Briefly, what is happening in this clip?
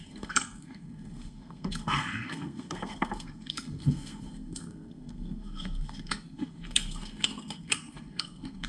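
Close-up mouth sounds of someone chewing satay meat, with many sharp, wet mouth clicks. A steady low hum runs underneath.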